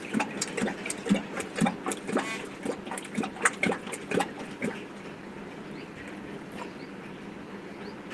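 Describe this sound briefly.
An Asiatic lion lapping water from a stone tank.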